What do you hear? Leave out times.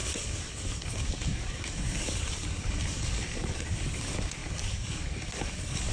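Polygon Bend R2 gravel bike rolling through tall grass: a steady rumble of wind and tyre noise on the handlebar-mounted action camera, with a hiss of grass brushing past and a few sharp clicks.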